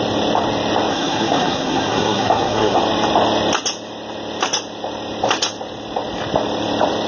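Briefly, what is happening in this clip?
Pneumatic nail gun firing into wooden fence boards.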